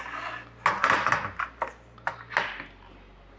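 Handling clatter as a 3D printer's power supply and its cable are plugged in and shifted against the printer frame: a scattered run of sharp clicks and light knocks, a cluster about a second in and a few more between two and three seconds.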